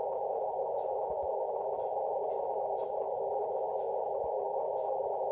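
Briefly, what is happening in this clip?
Kenwood TS-850SAT receiver audio on the 160-metre band: steady static hiss squeezed through a narrow Morse-code filter, with several faint overlapping Morse tones from a busy contest band underneath.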